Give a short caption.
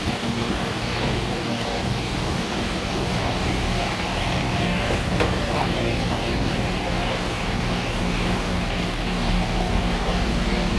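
Steady hum of running machinery.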